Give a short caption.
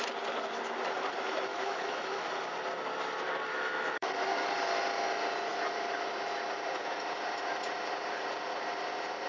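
Cabin noise of a Chizu Express HOT7000 series diesel limited express train under way.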